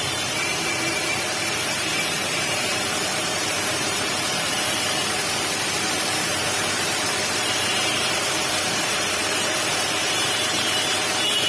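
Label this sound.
background noise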